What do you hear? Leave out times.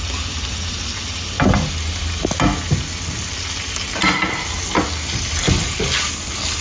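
Boneless chicken pieces and sliced onion sizzling in oil in a frying pan.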